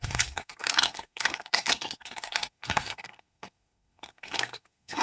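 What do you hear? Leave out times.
Small cardboard boxes and packaging from an Arduino Starter Kit being opened and handled by hand: rustling, scraping and sliding of card.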